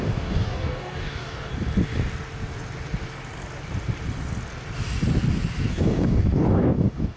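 Diesel railcar running as it moves off along the narrow-gauge track, heard under wind buffeting the microphone. The rumble swells in gusts in the second half, with a brief high hiss about four and a half seconds in.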